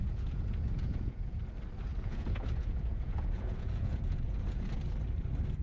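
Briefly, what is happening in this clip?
A mountain bike rattling fast downhill over stone paving, tyres and frame clattering with many sharp knocks, under heavy wind rumble on the microphone.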